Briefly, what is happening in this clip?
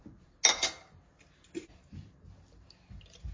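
Metal spoons tapping, clinking and scraping against a ceramic bowl as a wet, sugary dressing is spooned in and stirred, with a few sharp clinks.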